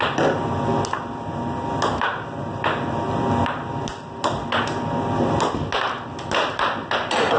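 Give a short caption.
Air hockey puck clacking against plastic mallets and the table's rails: a rapid, irregular string of sharp hits during play.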